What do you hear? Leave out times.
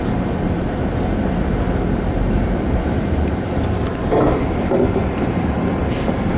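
Small butane torch burning with a steady rushing noise as its flame shrinks a heat-shrink butt connector over a repaired wire.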